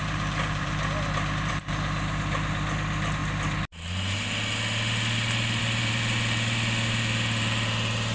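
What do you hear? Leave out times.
Off-road 4x4's engine running steadily at idle.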